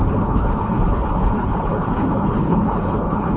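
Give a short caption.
Steady low road and engine rumble of a smart fortwo on the move, heard from inside the cabin.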